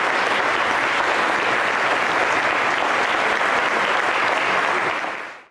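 Audience applauding, a steady, loud clapping that fades out quickly near the end.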